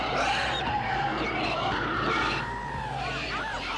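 Horror-film soundtrack: a loud, continuous screeching noise with wavering, gliding squeals, two short arching squeals near the end.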